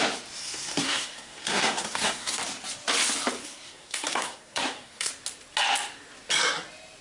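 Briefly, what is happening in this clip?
Cardboard box being pulled open and rummaged through by hand: an irregular run of rustles, crinkles and knocks.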